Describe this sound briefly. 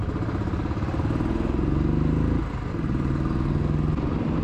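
Royal Enfield Classic's single-cylinder engine running under way, rising in pitch as it pulls.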